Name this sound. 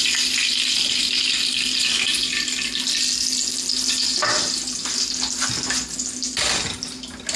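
water tap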